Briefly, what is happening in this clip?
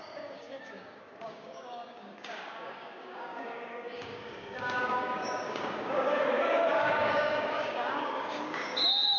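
Basketballs bouncing on a hardwood gym floor amid unclear shouting from players and spectators, echoing in the gym.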